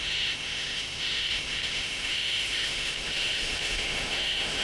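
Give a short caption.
Mountain bike riding over a dirt singletrack trail.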